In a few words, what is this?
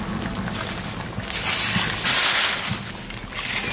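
cooking pot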